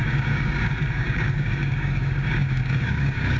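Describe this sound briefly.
Micro stock dirt track race car's engine running at speed, a loud, steady engine note heard from inside the car's cockpit over a constant rush of noise.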